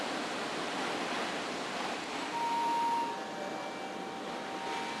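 Steady rushing noise heard from inside a passenger train carriage. A faint, steady high whine joins it about halfway through.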